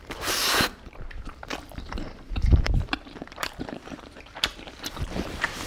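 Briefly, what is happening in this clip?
Close-miked chewing and biting of chicken curry and rice: wet mouth clicks and smacks.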